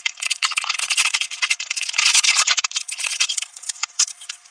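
A cardboard cosmetics gift box being opened by hand, with a dense run of small crackles, scrapes and clicks that is busiest about two to three seconds in, as the flaps are worked loose and the clear plastic insert tray of sample tubes is handled.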